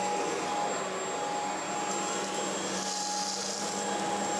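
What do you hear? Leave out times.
Shark Stratos corded stick vacuum running on carpet, its floor head pushed back and forth.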